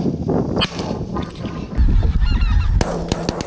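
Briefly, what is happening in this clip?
Geese honking, many short calls in rapid, overlapping succession.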